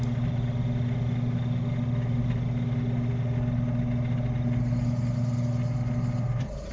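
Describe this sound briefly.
Shoptask lathe-mill combo's lathe spindle running with a steady hum as a parting tool cuts the part.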